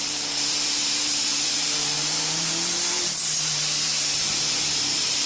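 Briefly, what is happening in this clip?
Turbocharged 1.8 Rover K16 engine in an FSO Polonez running hard on a chassis dynamometer, loud.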